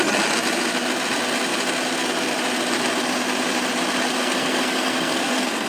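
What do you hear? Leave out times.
National electric blender running on a thick, oily spice paste of chili, shallot, garlic and candlenut.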